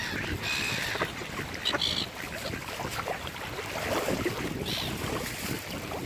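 Wind buffeting the microphone over water lapping at the lakeshore, with several short, high bird calls.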